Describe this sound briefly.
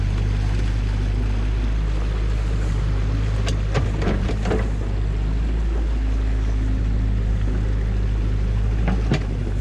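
Compact excavator's diesel engine running steadily while water rushes through the breach in the beaver dam. A few sharp knocks come from the bucket working the dam.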